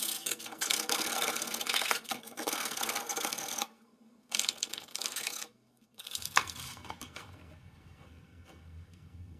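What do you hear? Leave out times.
Hand tools working PVC pipe: a utility knife scoring the plastic, with scattered clicks and taps as the pieces are handled.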